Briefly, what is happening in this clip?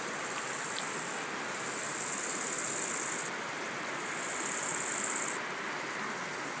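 Insects stridulating in the meadow grass.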